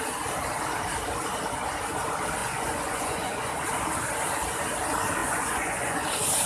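Steady rush of ocean surf breaking and washing up a beach. A brighter hiss comes in near the end.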